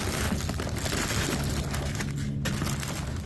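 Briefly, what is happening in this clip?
Clear plastic poly bag crinkling and rustling as it is handled and pulled open.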